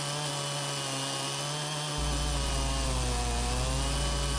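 Stihl chainsaw in a chainsaw mill running at full throttle under load, ripping lengthwise through a white oak log. The engine note holds steady, sagging slightly in pitch about three and a half seconds in.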